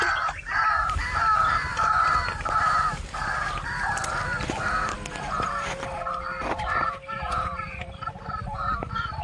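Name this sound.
fish splash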